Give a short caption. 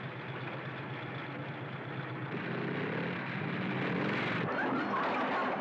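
Motorcycle engines running steadily.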